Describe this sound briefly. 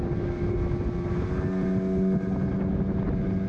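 Small wooden boat's engine running steadily under way, with a rush of wind and water.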